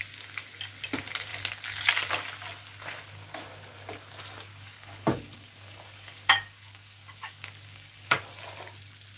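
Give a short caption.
Minced meat sizzling as it browns in a nonstick frying pan, stirred with a slotted plastic spatula. It starts with busy stirring.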